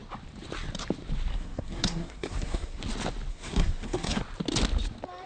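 Footsteps of people in rubber boots walking, a string of uneven knocks and scuffs, with a low rumble through the middle stretch.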